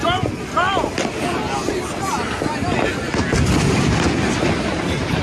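Distant fireworks popping and banging, with a louder cluster of bangs and crackle about three and a half seconds in.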